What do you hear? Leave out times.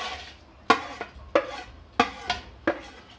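Steel spoon stirring vermicelli into boiled milk in a metal kadhai, clinking and scraping against the pan.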